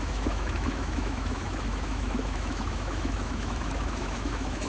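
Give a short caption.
Small woodland stream trickling steadily over little waterfalls.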